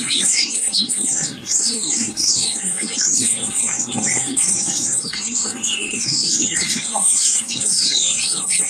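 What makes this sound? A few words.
songbirds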